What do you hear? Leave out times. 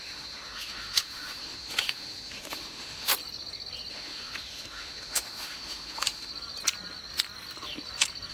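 A steady high insect trill, cricket-like, under irregular sharp clicks of chopsticks against a ceramic plate and the mouth sounds of eating.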